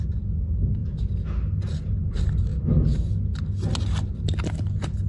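Scattered light clicks and crinkles from a foil-backed plastic blister strip of softgel capsules being handled and turned over, over a steady low hum.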